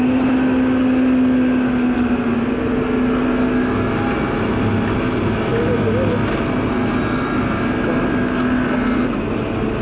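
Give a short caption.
John Deere 7930 tractor's engine running steadily, heard from inside the cab, its pitch shifting a couple of times.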